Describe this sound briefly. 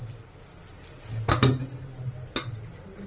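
Light clicks and taps of kitchen utensils handled at a frying pan, over a low steady hum.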